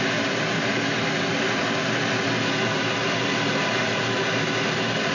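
A loud, steady mechanical drone that holds unchanged throughout.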